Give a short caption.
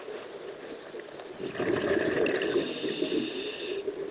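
Scuba regulator breathing heard underwater.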